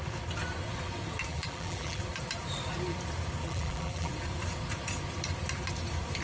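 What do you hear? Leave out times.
Scattered sharp clicks of a knife tapping and cutting on a small wooden board while potato patties are shaped, over a steady low rumble of street traffic.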